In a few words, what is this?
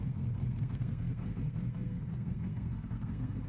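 motorcycle engine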